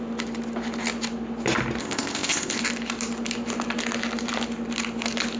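Foil wrapper of a Panini Prizm trading-card pack crinkling and crackling as it is handled and pulled open, with a sharper snap about two seconds in.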